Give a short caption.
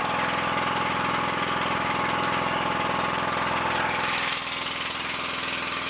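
Motorized outrigger boat's inboard engine running steadily at cruising speed, with a constant droning hum.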